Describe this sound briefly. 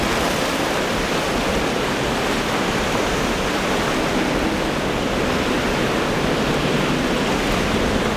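Steady rush of breaking surf and wind.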